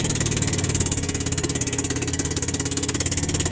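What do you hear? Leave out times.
Engine of a motorized outrigger boat (bangka) running steadily while under way.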